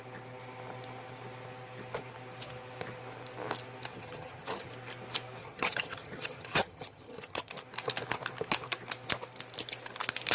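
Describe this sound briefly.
Fingers and fingernails picking at and peeling crinkly plastic shrink-wrap off a hard plastic surprise egg.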